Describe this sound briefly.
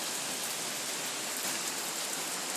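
Heavy rain mixed with hail falling steadily, with scattered sharp ticks through the constant hiss.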